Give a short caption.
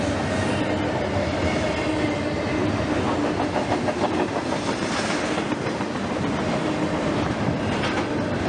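Double-stack intermodal freight train's well cars rolling past at speed: steady noise of steel wheels on the rails, with a constant hum.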